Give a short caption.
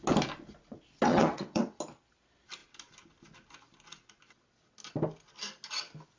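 Metal tools and long steel through-bolts clattering, knocking and scraping on a wooden workbench as a small electric motor is unbolted and pried apart. The sharp knocks come in irregular clusters.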